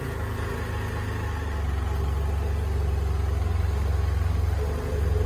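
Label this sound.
motorcycle engine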